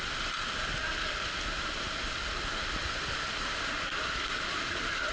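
Steady rush of a canyon stream's running water, with one sharp click less than half a second in.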